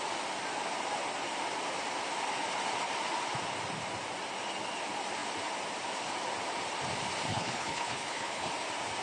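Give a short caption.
Torrential rain pouring steadily onto a wet paved street, an even, unbroken hiss of heavy downpour.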